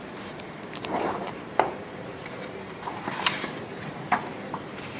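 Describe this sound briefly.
X-ray film being handled and put up on a lightbox viewer: scattered rustles of the stiff film sheet and sharp little clicks.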